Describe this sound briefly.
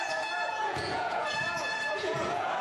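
Basketball game in a gym: a ball bouncing repeatedly on the court amid voices of players and crowd echoing in the hall, with short high tones now and then.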